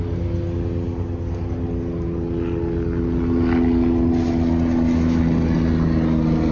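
An engine droning steadily with an even pitched hum, growing louder about three and a half seconds in.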